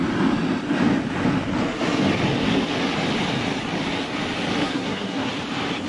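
Snowboard riding down packed snow: a steady rushing scrape of the board's base and edges over the piste, mixed with wind buffeting the microphone.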